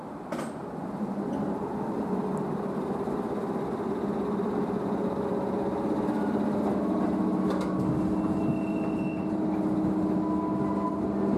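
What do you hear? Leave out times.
Inside an electric train carriage.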